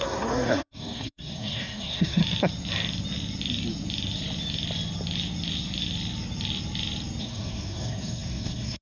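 Chorus of crickets and other insects: a steady high-pitched trill with a second, pulsing chirp beneath it. Three sharp clicks come about two seconds in, and the sound cuts out briefly twice near the start and once near the end.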